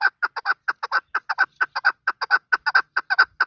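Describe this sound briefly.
Chukar partridge (chakor) calling.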